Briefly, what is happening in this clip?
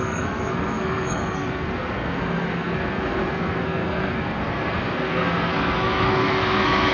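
Airbus A340 four-engine jet airliner on final approach to land, its engine noise growing steadily louder as it comes in low overhead.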